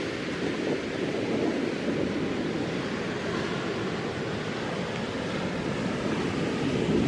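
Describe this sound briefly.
Surf breaking on a sandy beach, a steady rushing wash of waves, with wind buffeting the microphone.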